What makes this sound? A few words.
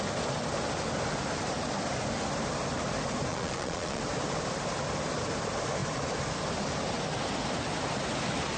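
spring water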